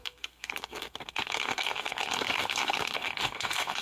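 Plastic blind-bag packaging crinkling and crackling as it is handled and opened by hand; sparse at first, then dense and continuous from about a second in.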